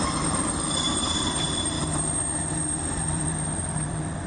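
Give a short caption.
DB electric locomotive running light through the station, with a low hum that pulses regularly.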